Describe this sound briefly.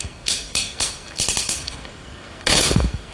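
Ratchet and pawl of a hand-lever rack-and-pinion puller clicking in quick runs as the lever is pumped, slowly loading 3D-printed test rings to the breaking point.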